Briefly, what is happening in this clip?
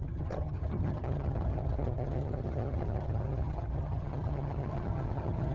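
Car driving on a wet road, heard from inside the cabin: a steady low rumble from engine and tyres with a hiss of tyres on wet tarmac.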